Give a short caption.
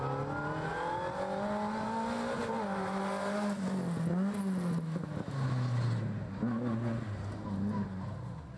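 Two-litre Group A Fiat Ritmo's four-cylinder engine revving hard through a cone slalom.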